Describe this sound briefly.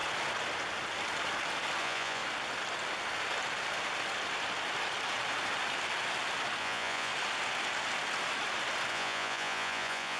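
Heavy rain falling steadily on clay tile roofs, an even hiss that never lets up.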